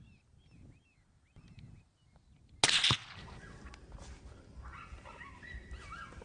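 A single rifle shot about two and a half seconds in, followed by the hit coyote yelping and crying out repeatedly in high, wavering cries.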